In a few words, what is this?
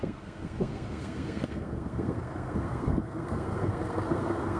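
diesel locomotive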